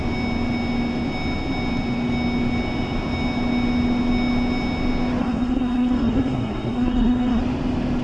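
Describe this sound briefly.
Steady engine drone and tyre and road noise from inside a vehicle cruising along a paved road.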